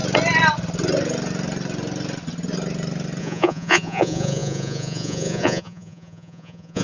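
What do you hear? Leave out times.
Small youth ATV's engine running steadily at low revs as it is ridden across a grassy yard, with a few brief calls from people nearby.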